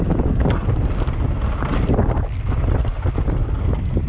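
Wind buffeting the microphone of a camera on a mountain bike's handlebars during a fast downhill run, over the rumble of knobby tyres on a dirt trail and irregular clatters from the bike.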